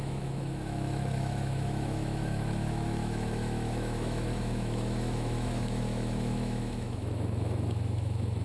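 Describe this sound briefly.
Polaris RZR side-by-side's engine running steadily as it drives along a gravel trail, heard from onboard.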